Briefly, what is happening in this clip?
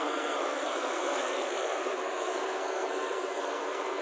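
Swaraj tractor's diesel engine running steadily as the tractor, on iron cage wheels, drags a puddler through wet paddy-field mud.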